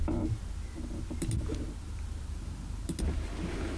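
Computer mouse clicking: a quick pair of clicks about one and a half seconds in, and another quick pair near the end, over a faint low hum.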